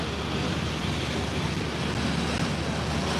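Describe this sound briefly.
Steady outdoor background noise: an even hiss with a constant low hum underneath, and no distinct events.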